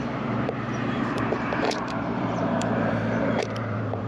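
Screwdriver tip clicking and scraping against the screws of a plastic RV plumbing vent cap, a handful of short sharp clicks, over a steady low hum from a running motor.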